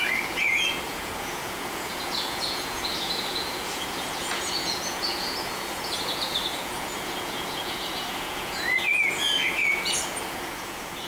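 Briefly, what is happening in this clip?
Garden birdsong.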